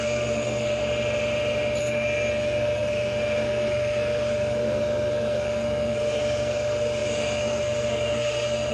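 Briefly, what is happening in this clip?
Tool post grinder running with a steady whine, its white wheel grinding the teeth of a horizontal-mill cutter.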